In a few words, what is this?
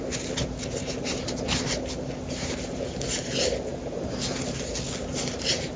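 crochet hook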